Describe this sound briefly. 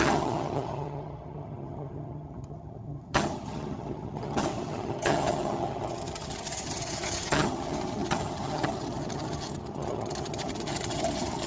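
Aerial firework shells bursting overhead.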